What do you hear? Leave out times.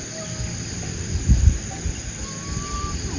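Rural farmyard ambience: insects chirring steadily.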